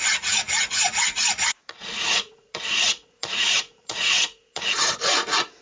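A hacksaw cuts across a steel bolt held in a bench vise in quick, short strokes. After a brief pause, a metal file rasps across the bolt in slower, longer strokes, about two a second, to file down its wrench flats.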